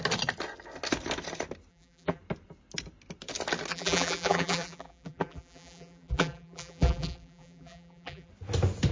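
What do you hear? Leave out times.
Handling noise close to a phone's microphone: irregular clicks, clatter and rustling as a watch case and cabinet are handled.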